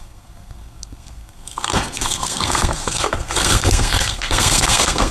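Paper takeaway bag crinkling and rustling as hands dig into it and lift it. It starts about one and a half seconds in with a sharp crackle and then goes on without a break.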